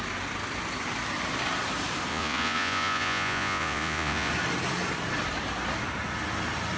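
A multi-axle diesel tipper lorry's engine running as the lorry pulls away and drives off. A car passes close by as it starts.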